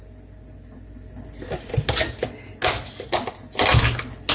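A handful of short, sharp knocks and clicks of kitchen things being handled, after a quiet first second or so.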